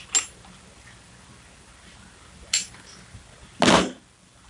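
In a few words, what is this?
drill chuck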